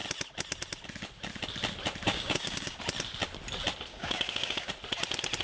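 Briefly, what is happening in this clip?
Airsoft rifles firing in rapid full-auto bursts, a fast run of sharp clicks with short pauses between bursts.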